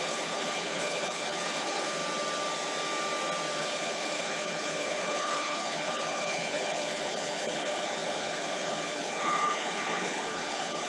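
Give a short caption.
Handheld hair dryer running steadily, a constant rush of air with a steady whine over it, blowing across wet acrylic paint.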